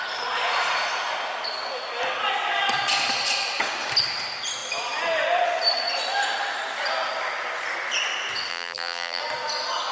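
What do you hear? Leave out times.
Sound of a basketball game in a gym: a basketball bouncing on the wooden court, short sharp squeaks and knocks, and indistinct shouting voices, all echoing in the hall.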